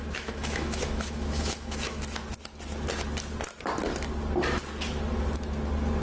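A tarot deck shuffled by hand: an irregular run of quick card clicks and rustles over a steady low hum.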